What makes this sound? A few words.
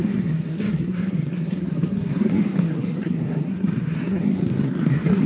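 motorcycle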